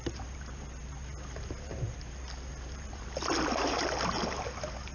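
Kayak paddle splashing in river water, one noisy stroke a little past the middle, over a steady low background hum and faint drips and clicks.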